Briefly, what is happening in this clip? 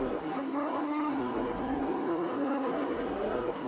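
Royal Enfield Interceptor 650's parallel-twin engine pulling under acceleration, its pitch climbing through the gears.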